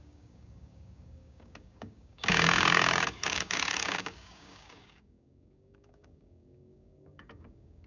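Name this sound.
impact wrench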